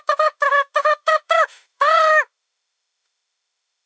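A tune for guessing, played as a quick run of short, squawky pitched notes, about four or five a second, ending on one longer held note about two seconds in.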